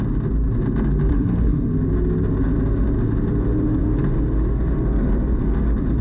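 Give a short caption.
Camaro race car's engine running hard at speed, heard from inside the stripped, roll-caged cockpit, loud and continuous over steady road and wind noise. The engine note rises and falls a little as the car goes through the lap.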